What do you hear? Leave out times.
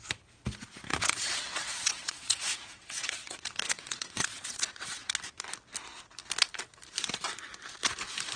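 Packaging being handled and torn open.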